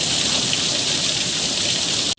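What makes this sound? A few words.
birds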